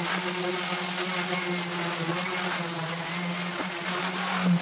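Electric sander running against the pine rails of a wooden bed frame: a steady motor hum with the hiss of sandpaper on wood.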